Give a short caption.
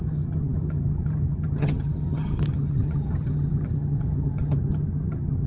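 A vehicle's engine idling, a steady low rumble heard from inside the cab while the vehicle sits stopped, with faint scattered ticks.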